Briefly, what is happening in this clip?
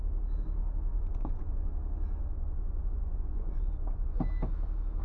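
Scania bus's diesel engine running steadily at low speed, a low rumble heard from inside the driver's cab, with scattered clicks and rattles.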